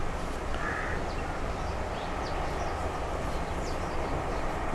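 A crow caws once, about a second in, over steady background noise, with faint short squeaks of a marker writing on a whiteboard.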